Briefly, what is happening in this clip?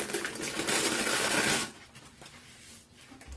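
Wet, soapy foam scrub sponge with a scouring pad being squeezed by hand in a basin of water.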